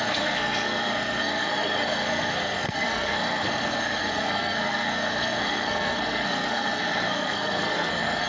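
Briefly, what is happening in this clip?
Nissan GA16 four-cylinder engine idling steadily. It runs quietly on a freshly replaced timing chain, without the scraping-metal noise it made before.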